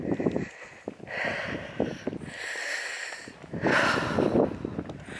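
A person breathing audibly close to the microphone, several breaths about a second apart, with faint footsteps on a paved lane.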